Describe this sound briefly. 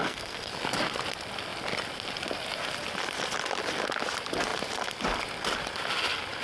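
Wood campfire crackling and popping under a camp grill, many sharp snaps over a steady hiss from the pans of trout and noodles cooking on it.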